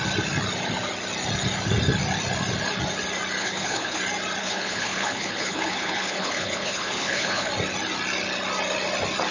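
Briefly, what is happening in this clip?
Sewing machine running continuously as it stitches a satin-fill leaf in hand-guided machine embroidery, the needle going up and down rapidly.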